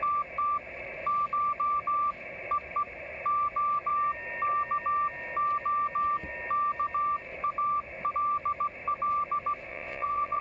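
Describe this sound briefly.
Morse code (CW) signal from a Yaesu FT-817ND transceiver's speaker: one steady beeping tone keyed on and off in dots and dashes over receiver hiss.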